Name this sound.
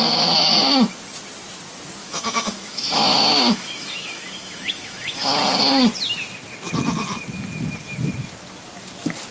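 goat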